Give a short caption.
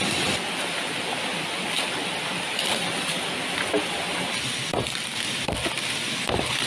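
Blade chopping into wood over a steady rushing hiss of water.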